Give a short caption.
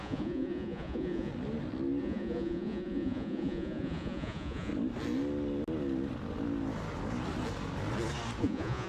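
Dirt bike engine heard up close from the rider's helmet, its revs rising and falling constantly as the bike works through a tight trail, with other dirt bikes running just ahead.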